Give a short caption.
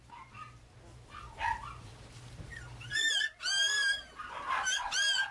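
Mame Shiba puppy giving many short, high-pitched yips and whines in clusters.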